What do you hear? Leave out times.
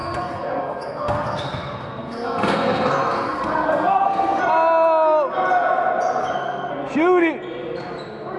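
A basketball bouncing on a gym floor again and again, mixed with players' shouts and chatter that echo in the large hall.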